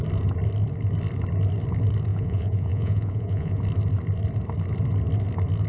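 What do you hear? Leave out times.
Steady low rumble of tyre, road and wind noise picked up by a camera mounted on a moving bicycle, with scattered small clicks and rattles.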